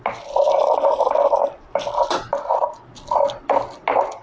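Stone pestle grinding in a volcanic-stone molcajete, mashing habaneros, garlic and sea salt into a paste. Gritty scraping strokes of stone on stone, broken by several sharp knocks of the pestle against the bowl.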